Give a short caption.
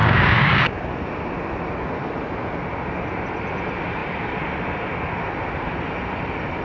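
Sukhoi Superjet 100 landing.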